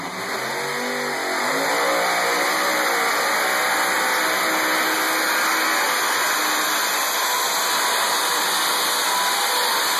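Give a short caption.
Modified pulling tractor's four Hemi V8 engines at full throttle, dragging the weight sled.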